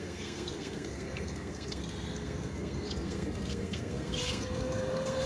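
Oil sizzling and crackling as a mughlai paratha fries in an iron kadai, over a low steady rumble. A steady hum comes in near the end.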